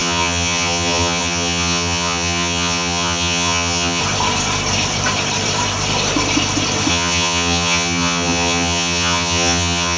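Steady running water of a home aquarium, most likely the filter's return flow splashing into the tank, an even hiss with faint small ticks.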